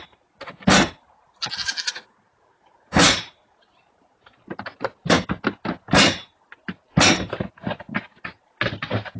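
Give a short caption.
Young goats' hooves clattering on a wooden seesaw board, with the board knocking down loudly as it tips, a dozen or so sharp knocks at uneven intervals.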